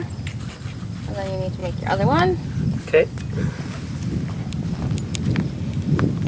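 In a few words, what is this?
human voice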